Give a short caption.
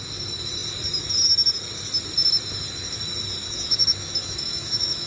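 Crickets chirping steadily in a constant high trill.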